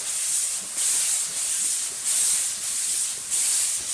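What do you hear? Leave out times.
Steam locomotive moving off slowly with its cylinder drain cocks open.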